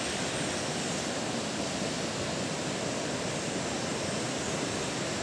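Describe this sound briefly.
Steady roar of surf breaking along a sandy beach, an even wash of noise without separate wave strokes.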